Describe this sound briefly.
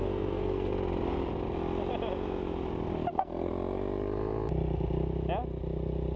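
Dirt bike engine running at steady revs.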